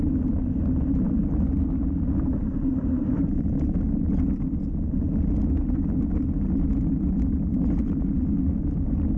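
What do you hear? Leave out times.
Mountain bike descending a trail at speed: a steady, loud, deep rush of wind on the microphone and tyre rumble, with faint clicks and rattles scattered through.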